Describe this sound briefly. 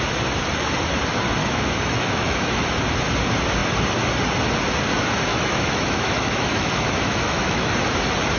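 Waterfall cascading down a rocky gorge: a loud, steady rush of falling water.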